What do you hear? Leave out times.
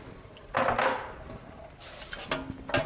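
Water from a garden hose pouring steadily into a plastic bucket of pea seeds in a mesh bag, rinsing the bleach sanitizer off them.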